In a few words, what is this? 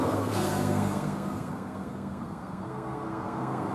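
road traffic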